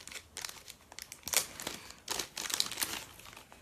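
Clear plastic wrapping crinkling as it is handled and pulled off a camera battery, a run of short sharp crackles loudest about halfway through.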